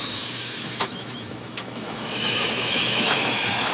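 Soft rustling of bedsheets and blankets as a person rolls over in bed, growing louder from about halfway through, with one small click about a second in.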